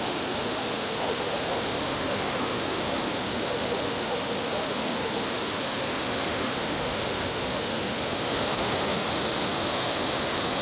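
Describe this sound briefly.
Large fountain running: water pouring in sheets over wide tiered basins and spraying from jets into the pool, a steady rushing of falling water.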